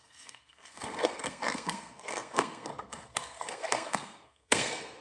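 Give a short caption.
A disposable glove being pulled onto a hand.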